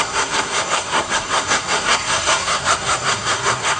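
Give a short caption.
A brass airbrake slide valve from a 6BL brake being lapped against its seat with lapping compound, to smooth out scratches that let air leak past.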